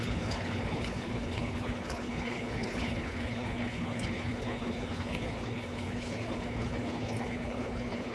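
Close-up eating sounds: a few faint scattered clicks of chewing and biting into chicken pieces eaten by hand, over a steady low machine hum with one constant tone.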